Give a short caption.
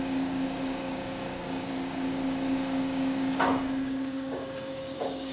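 Mitsubishi FREQROL FR-SE-2-7.5K-C spindle drive running on a test stand: a steady electrical hum with high whining tones.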